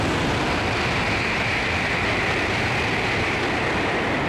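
Steady Shinkansen train noise at a platform: a low hum under a rushing hiss that swells through the middle and eases near the end.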